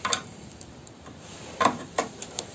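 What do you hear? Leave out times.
Scattered light clicks and taps of hand tools and handling on a scroll saw's metal and plastic body.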